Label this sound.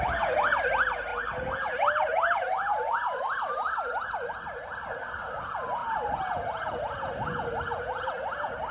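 ambulance siren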